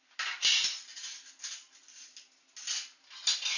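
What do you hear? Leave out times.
Thin-walled 3D-printed plastic wing sections of a model plane being handled, knocked together and set down on a table.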